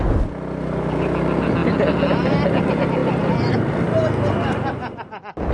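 Motor of a sugarcane juice roller press running steadily, starting abruptly just after the start and cutting off shortly before the end.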